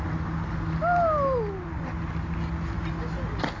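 A child's voice sliding down in pitch for about a second, over a steady low hum, with a single knock shortly before the end.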